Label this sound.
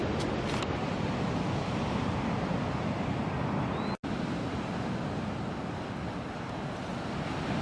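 wind and surf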